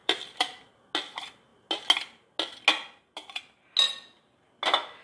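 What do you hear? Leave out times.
Metal spoon clinking against a glass mixing bowl and a steel plate while corn salad is stirred and chopped onion is scraped off the plate into the bowl: a dozen or so sharp, irregular clinks.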